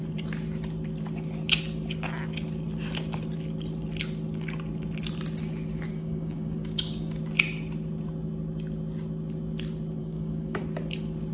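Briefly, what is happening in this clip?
A person eating fried chicken wings close to the microphone.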